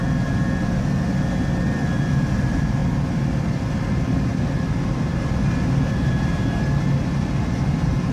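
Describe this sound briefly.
Inside the cab of a small Kubota, the engine runs steadily under load while its front-mounted snowblower throws snow. The sound is dense and even.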